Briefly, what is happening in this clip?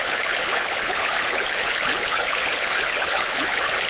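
Steady trickling, bubbling water, even throughout.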